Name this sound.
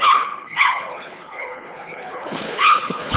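dog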